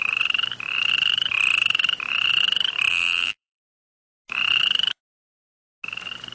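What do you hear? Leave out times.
A frog calling.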